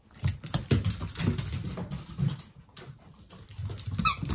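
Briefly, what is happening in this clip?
A Jack Russell Terrier puppy's feet pattering and clicking on a wooden floor in several runs as it dashes back and forth during fetch, with a few short, high squeaks.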